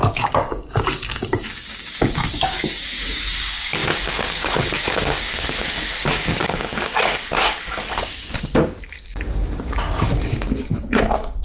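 Clear carbonated soda poured from a plastic bottle into a glass over a large ice ball, splashing, then fizzing in the glass with a steady high hiss and crackle. A few sharp clicks stand out about six and a half to seven and a half seconds in.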